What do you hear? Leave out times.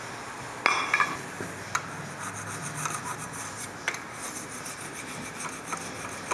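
Hand scraping and rubbing old gasket and silicone residue off the metal water pump mounting surface of a Chrysler 3.8L V6. The scratchy strokes are irregular.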